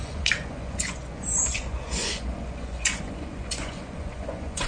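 A person chewing pork hamonado and rice with the mouth open, making wet smacks and clicks every half second or so.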